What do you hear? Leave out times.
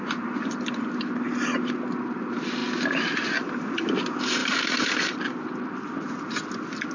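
A person chewing a McDonald's McRib pork sandwich, with many small wet mouth clicks and smacks.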